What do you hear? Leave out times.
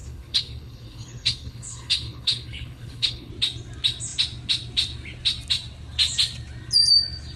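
Canada goose goslings peeping.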